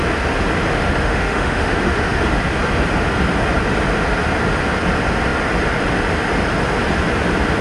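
Freight train of covered hopper cars rolling past at steady speed, an even low noise of steel wheels on rails, heard through the windshield of a parked car.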